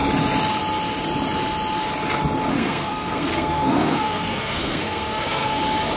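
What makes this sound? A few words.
vacuum cleaner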